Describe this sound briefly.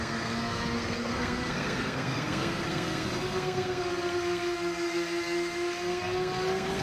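Electric motor and propeller of a Firebird Stratos RC airplane, heard from the plane's onboard camera: a steady whine over a rush of air.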